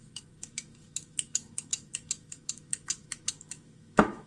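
Gas stove's electric igniter clicking about five times a second as the burner under the frying pan is lit, then one loud thump near the end.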